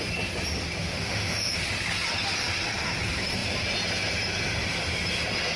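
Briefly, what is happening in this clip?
Loaded CSX coal hopper cars rolling by, their wheels clicking steadily over the rail joints in a continuous clickety-clack.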